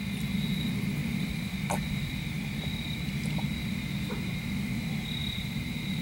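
Steady night chorus of crickets trilling at two high pitches, over a low steady rumble, with a couple of faint clicks.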